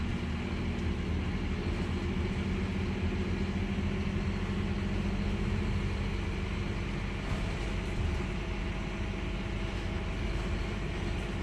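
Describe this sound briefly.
Scania N230UD bus's diesel engine running as the bus drives along, heard from inside the passenger saloon with road noise.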